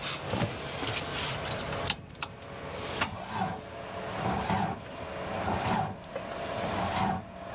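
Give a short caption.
Starter motor cranking a UAZ 'Bukhanka' van's engine, which does not catch.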